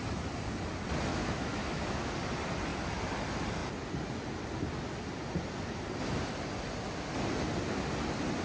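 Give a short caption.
Steady rushing of Snoqualmie Falls and its river.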